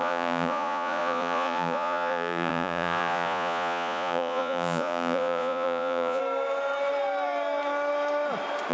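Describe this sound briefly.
A ring announcer's amplified voice echoing through the arena, drawing out the new heavyweight champion's name in long held notes.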